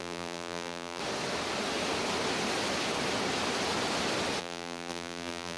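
Even outdoor hiss of ambient noise, swelling about a second in and easing near the end.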